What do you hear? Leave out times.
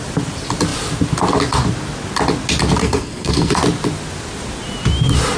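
Typing on a computer keyboard.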